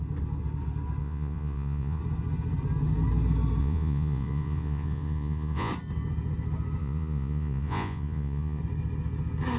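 Chevrolet Silverado pickup's engine running under load while the truck is stuck in mud, growing louder for a couple of seconds midway. Three short hissing bursts come in the second half.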